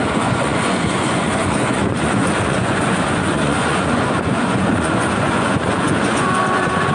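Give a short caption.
Passenger train running steadily at speed, heard from aboard a coach: continuous rumble and wheel clatter on the rails.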